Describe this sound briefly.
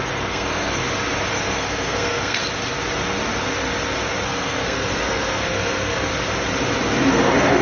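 CNC router running with a steady machine noise and a constant hum.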